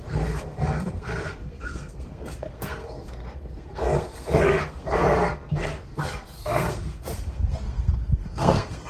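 Rottweilers play-growling while they wrestle, a series of rough growls that are loudest about four to five seconds in.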